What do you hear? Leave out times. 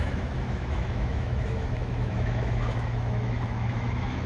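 Diesel engine of a Putzmeister P 718 TD trailer concrete pump running steadily with an even low hum.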